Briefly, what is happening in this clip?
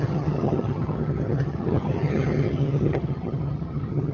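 Motorcycle ridden along a road, heard from on board: the engine runs steadily under a rush of wind on the microphone.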